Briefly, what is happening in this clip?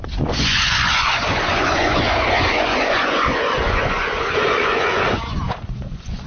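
ION G2 electric ice auger drilling through lake ice.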